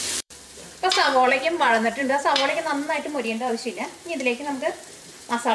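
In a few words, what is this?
frying onions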